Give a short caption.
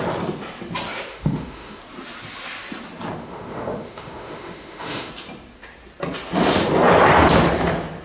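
Handling noise from a hard plastic drum case being opened and rummaged through.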